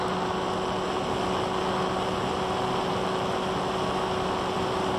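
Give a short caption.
Brushless electric motor and propeller of a Bixler 1.1 foam FPV plane (Turnigy 2826-6 outrunner, 8x3.4 prop), recorded by the onboard camera in flight: a steady whine held at one pitch over a rushing noise of air.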